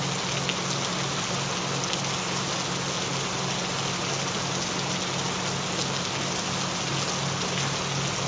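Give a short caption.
Gentle rain sounds as an even, steady wash, over low droning binaural-beat tones that pulse rapidly.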